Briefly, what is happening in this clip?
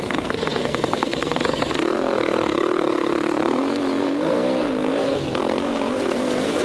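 Enduro motorcycle engine heard from on board, its pitch rising and falling constantly as the rider works the throttle and gears, with frequent knocks and rattles from the bike over rough ground.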